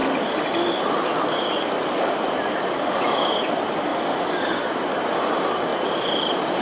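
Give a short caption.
Steady insect chorus, crickets making a continuous high-pitched drone.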